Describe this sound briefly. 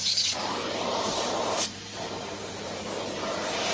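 Numatic Henry Xtra cylinder vacuum cleaner running with its crevice tool fitted, a steady motor hum under a rush of air that swells and drops several times as the narrow nozzle is worked along the carpet edge and skirting board.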